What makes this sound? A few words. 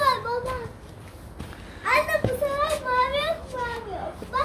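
child voice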